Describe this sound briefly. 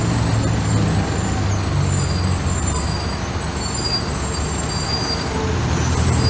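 Diesel city bus engines running on the street.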